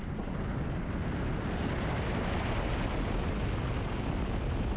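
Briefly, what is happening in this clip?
Steel giga roller coaster train running at speed, heavy wind buffeting the front-mounted camera's microphone over a low rumble from the train on its track.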